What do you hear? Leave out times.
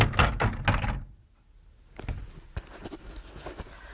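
A run of knocks and thuds.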